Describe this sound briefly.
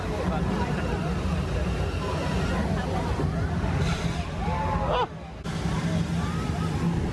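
Steady low rumble and rushing noise from the Rainforest Cafe's show volcano erupting with gas flames and steam, over crowd chatter.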